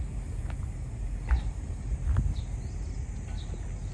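Outdoor ambience: a steady low rumble on the microphone, a few soft knocks about a second apart, and faint short chirps repeating throughout over a steady high hiss.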